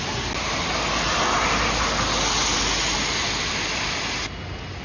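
Road traffic: a steady wash of passing cars and scooters, swelling about one and a half seconds in. The sound changes abruptly near the end, the hiss losing its top.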